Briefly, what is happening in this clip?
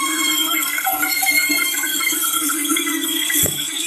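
Sawmill band saw cutting through a large log: a loud, steady whine whose pitch shifts now and then as the blade works through the wood.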